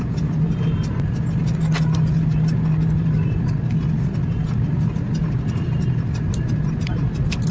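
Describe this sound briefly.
Diamond-painting drill pen picking up resin drills and pressing them onto the sticky canvas: scattered small clicks and taps over a low steady hum.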